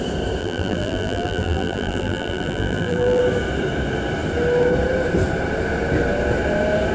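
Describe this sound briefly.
JR E233-5000 series electric train heard from inside the car as it pulls away from a station: the traction motors' inverter whine rises in pitch as the train accelerates, over steady running rumble.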